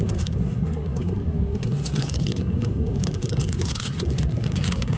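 Steady low drone of an airliner cabin in flight, with bursts of crinkling and scraping as the foil-and-paper lid is peeled off a hot meal tray.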